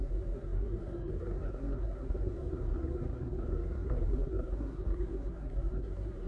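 Steady road and tyre noise of a car cruising at constant speed, heard from inside the cabin as a low rumble with a faint steady hum.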